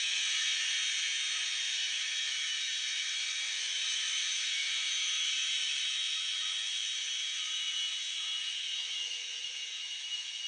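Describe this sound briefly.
Graupner Fun Chinook, a small electric radio-controlled tandem-rotor helicopter, in flight.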